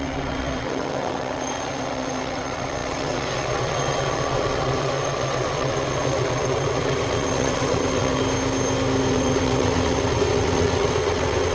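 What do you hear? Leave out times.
Freight train of hopper wagons rolling past close by, with a dense clatter of wheels on rail.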